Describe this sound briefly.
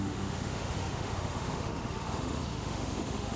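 Harley-Davidson Night Train's Twin Cam V-twin, bored out to 103 cubic inches with a Stage II big bore kit, running under way, with wind buffeting the microphone.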